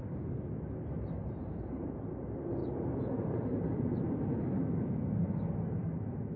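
Aircraft flying low overhead: a steady, loud engine rumble that swells a little in the middle.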